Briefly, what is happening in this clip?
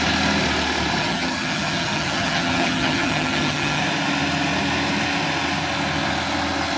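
Sonalika DI-50 RX tractor's diesel engine running under load as the tractor works through the mud of a flooded paddy field.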